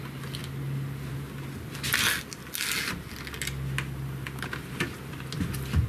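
A window frame knocking and scraping against the rough opening and its shims as it is set in for a test fit: scattered light clicks and bumps, with two short scrapes about one and a half and two and a half seconds in. A low steady hum comes and goes underneath.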